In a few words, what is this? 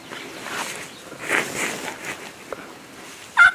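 wild turkey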